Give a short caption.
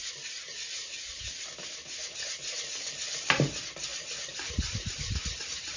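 Wire balloon whisk stirring matcha flour into wet chiffon cake batter in a bowl: fast, even scraping and swishing of the wires through the batter and against the bowl.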